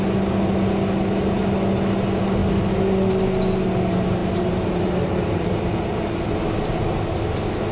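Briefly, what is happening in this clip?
Scania K230UB double-decker bus, heard from on board.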